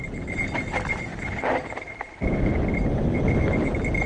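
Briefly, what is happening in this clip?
Mountain bike riding down dry dirt singletrack: a loosely mounted bike bell rings steadily as the bike jolts.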